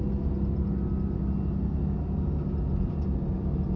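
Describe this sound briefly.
Cabin sound of a 2005 Mercedes-Benz OH1728 bus under way: a steady engine and road rumble.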